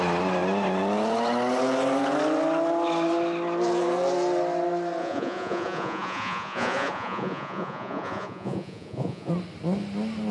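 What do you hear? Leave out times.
Drift cars' engines revving up and down again and again as they slide through corners, with tyre squeal and a haze of tyre noise.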